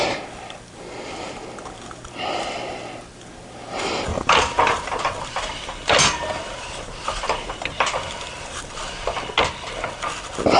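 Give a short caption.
Hard exhalations and gasps of a lifter straining through a set of incline bench presses to failure, with scattered sharp clicks and knocks from the weights.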